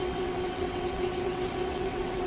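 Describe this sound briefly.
Mora knife blade being lapped back and forth on a red oak board charged with abrasive compound and oil.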